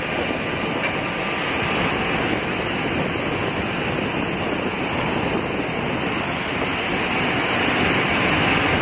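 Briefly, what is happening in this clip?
Boeing C-17 Globemaster III on final approach, its four Pratt & Whitney F117 turbofans giving a broad jet rumble that grows steadily louder as the aircraft nears.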